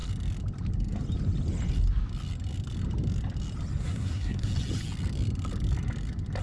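Wind buffeting the microphone over open water, with a fishing reel being cranked against a fish pulling on a hard-bent rod; a stronger gust hits about one and a half seconds in.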